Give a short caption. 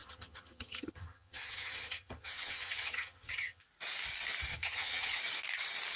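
Aerosol spray paint hissing in many short bursts and a few longer passes, coating a sheet-metal gauge cover.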